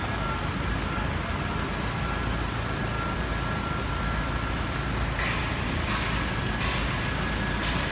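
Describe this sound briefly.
City street traffic: a steady low rumble of car and motorcycle engines and tyres passing close by, with a faint steady high-pitched whine underneath.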